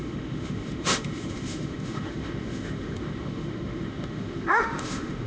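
Dog giving a single short yelp that falls steeply in pitch, about four and a half seconds in, with a sharp click a little over half a second in.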